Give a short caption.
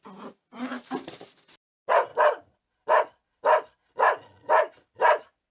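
Dog barking.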